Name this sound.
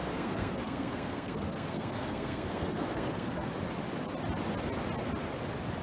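floodwater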